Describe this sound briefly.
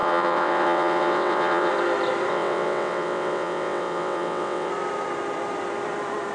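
Ideafly MARS 350 GPS quadcopter's motors and propellers spinning up.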